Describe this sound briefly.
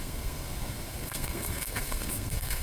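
Kinder Joy egg packaging being handled: the printed seal is peeled off the plastic toy half with crinkling and tearing, among light clicks and taps of the plastic egg halves.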